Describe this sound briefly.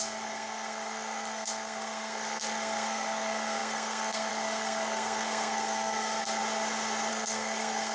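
Hot-air popcorn maker's fan motor running steadily as it roasts coffee beans, with scattered sharp cracks from the beans.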